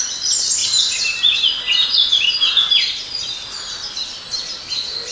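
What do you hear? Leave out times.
Several small songbirds singing, a dense run of quick chirping and trilled notes over light outdoor ambience.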